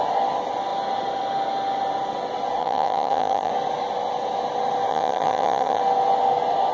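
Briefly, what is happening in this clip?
Hand-held hair dryer running steadily.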